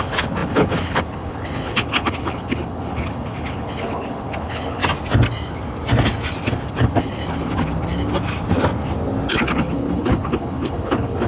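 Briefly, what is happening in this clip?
Hands working on an ARB twin air compressor's wiring harness and harness box: scattered clicks, taps and light scraping as plugs are connected and small screws refitted.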